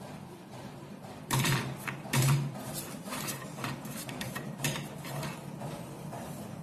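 Spot-welded steel nails clinking and knocking against each other and a board as they are handled and set down: a handful of sharp knocks, the loudest about two and a half seconds in.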